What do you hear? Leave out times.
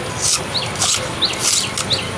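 Peeled raw banana being cut into small pieces with a hand-held curved iron blade.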